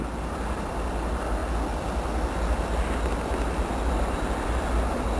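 Diesel freight locomotive approaching, a low steady engine rumble that grows slowly louder.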